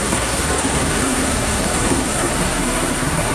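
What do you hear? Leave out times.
Turbine helicopter running close by, loud and steady.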